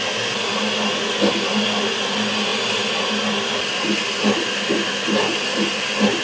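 Elegoo Centauri Carbon CoreXY 3D printer printing with its door open: a steady fan whir with the print head's stepper motors whining and buzzing in short moves that come and go, more often from about a second in. Quite a bit louder with the door open.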